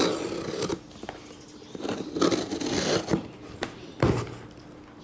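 A small knife slitting the packing tape on a cardboard box, with scraping and crinkling as the box and its flaps are handled, and a few short knocks, the loudest a little over three and a half seconds in.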